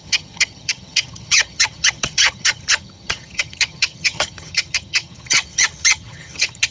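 A horse's hooves clip-clopping on hard ground: a run of sharp, irregular clicks, about four a second.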